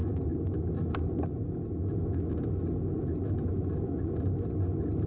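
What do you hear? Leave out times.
Steady low rumble of a bicycle riding on an asphalt trail: wind buffeting the handlebar-mounted microphone along with tyre noise.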